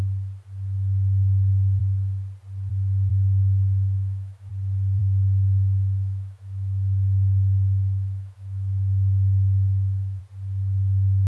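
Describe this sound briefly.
Binaural-beat sleep tone.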